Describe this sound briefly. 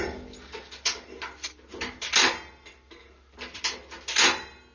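A handful of brief knocks and clatters of things being handled and set down.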